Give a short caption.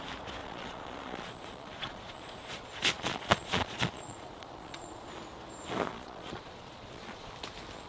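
Tent fabric rustling and crumpling as a French F1 military pup tent is folded and rolled up on leaf litter.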